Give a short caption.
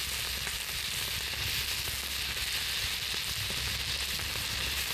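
A thick block of wagyu beef searing in a hot frying pan over a wood fire: a steady, dense sizzle.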